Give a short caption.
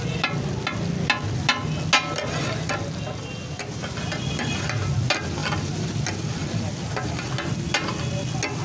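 Flat metal spatulas clattering and scraping on a large flat griddle (tawa), chopping and tossing fish in oil for takatak, in uneven quick clusters of ringing strikes. Sizzling oil and a steady low hum run underneath.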